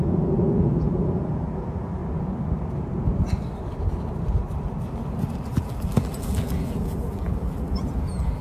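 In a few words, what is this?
dog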